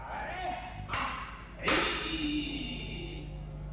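Kiai shouts during a paired bokken exchange. There is a sharp sound about half a second in, then a loud shout about one and a half seconds in that trails off over the next second and a half in a reverberant hall.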